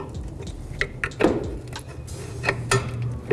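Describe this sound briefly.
Metal clinks and scrapes of a small pry bar levering a rear brake caliper off its bracket.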